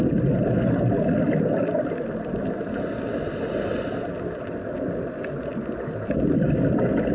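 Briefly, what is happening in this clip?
Scuba diver breathing through a regulator, heard underwater.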